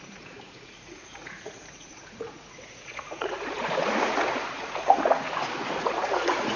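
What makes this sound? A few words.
water splashing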